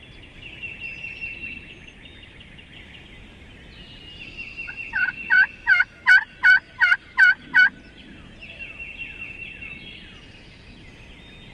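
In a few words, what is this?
turkey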